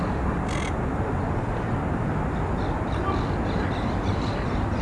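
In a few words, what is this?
parakeet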